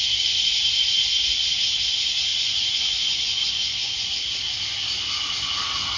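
Steady, high-pitched chorus of crickets with a fine, rapid pulse. A fainter, lower steady note joins about five seconds in.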